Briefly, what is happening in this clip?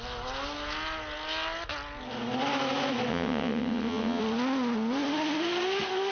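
Rally cars driving hard past one after another, engines revving up and dropping back again and again through gear changes and lifts.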